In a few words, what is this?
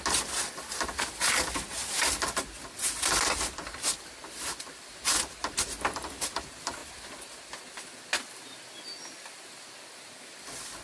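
bamboo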